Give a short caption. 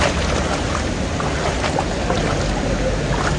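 Fast-flowing floodwater rushing down a street after a downpour, a steady rush.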